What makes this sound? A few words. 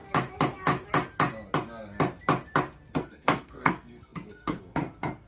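hammer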